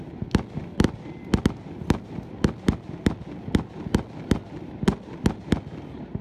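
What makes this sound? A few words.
fireworks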